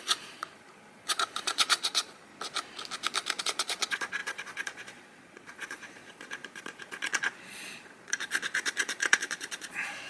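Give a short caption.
Stone burin scraping along a length of bone in runs of quick rasping strokes, with short pauses between them. It is scoring a groove into the bone to cut out a needle.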